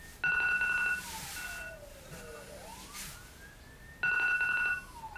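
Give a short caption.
Siren wailing.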